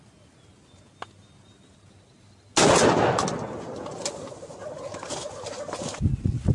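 A wild turkey gobbling, breaking in suddenly about two and a half seconds in after near quiet and trailing off over the next few seconds. Low thuds follow near the end.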